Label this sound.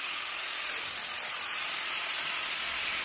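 angle grinder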